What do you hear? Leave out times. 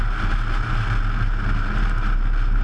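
In-car sound of a Mazda RX-7 race car's rotary engine running hard at speed.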